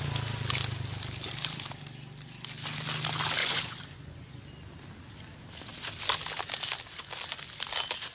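Dry, gritty charcoal crumbs and powder crumbled by hand and dropped onto wet charcoal paste in a plastic tub. It is a hissing patter of falling grit with soft wet sloshing, coming in several rushes with a quieter stretch in the middle.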